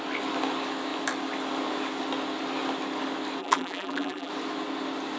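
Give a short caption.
Steady electrical hum of an induction cooktop heating a pot of water.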